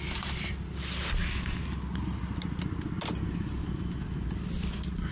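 Ignition key being inserted and turned in a Volkswagen Polo's steering column inside the cabin: a few sharp clicks and one louder thump about a second in, over a steady low hum.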